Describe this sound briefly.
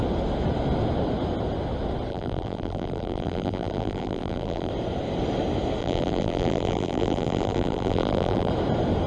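Ocean swell breaking and washing over the rock ledge below, a steady churning rush of surf that surges louder and eases off as the sets roll in.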